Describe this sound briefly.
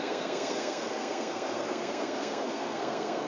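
JR East 185 series electric train departing, its motors and wheels running steadily as it pulls out along the platform.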